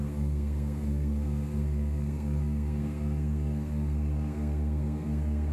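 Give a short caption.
Twin radial engines of a 1952 Beech 18, heard loud from inside the cockpit. They run steadily.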